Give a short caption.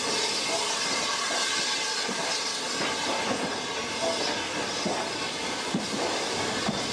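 Steam train pulling away slowly, heard from on board: a steady hiss of steam with the clatter of the wheels on the track.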